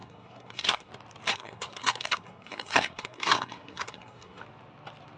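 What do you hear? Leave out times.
Gift wrapping being torn and crumpled open by hand: a series of short crinkling rips.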